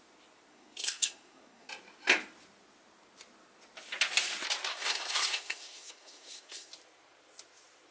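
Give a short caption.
A large paper plan sheet rustling and rubbing as it is unfolded, handled and laid over a sheet of 5 mm Depron foam, in irregular bursts with short pauses.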